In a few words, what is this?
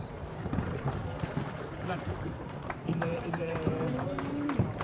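voices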